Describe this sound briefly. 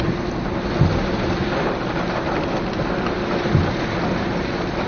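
Steady rush of rain and wind in a tornadic thunderstorm.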